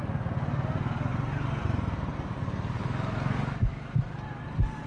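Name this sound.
heartbeat thump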